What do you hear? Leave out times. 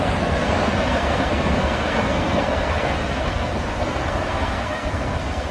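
Freight cars rolling past on the rails in a steady rumble and clatter of wheels.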